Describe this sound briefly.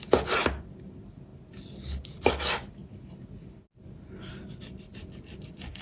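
Chef's knife cutting raw chicken breast on a bamboo cutting board.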